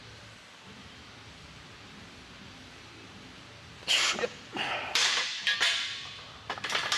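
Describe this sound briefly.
A powerlifter's sharp, forceful breaths while bracing under a loaded barbell for a squat.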